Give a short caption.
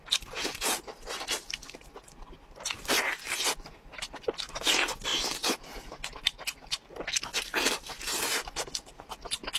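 Close-up eating sounds: meat being torn off a roasted bone with the teeth and chewed, in irregular bursts of biting, tearing and chewing.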